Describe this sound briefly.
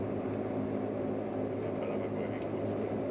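The Dash 8-200's Pratt & Whitney Canada PW123 turboprop engines and propellers running steadily, heard from the cabin beside the engine nacelle: an even drone with a hum of several held tones.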